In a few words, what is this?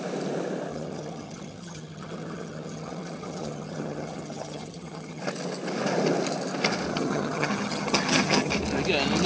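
sea waves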